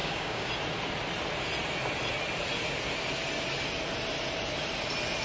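Eight-colour unit-type flexographic printing press running at production speed: a steady mechanical rumble and hiss with a faint constant whine.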